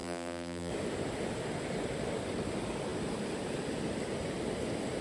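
Fast river water rushing over rocks in rapids: a steady, unbroken rush of noise.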